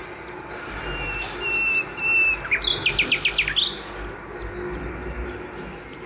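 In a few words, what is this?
bird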